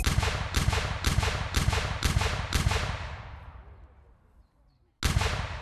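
Six sharp, echoing bangs about two a second, like a burst of gunfire, their echo fading out; after a short silence, one more bang a little after five seconds in.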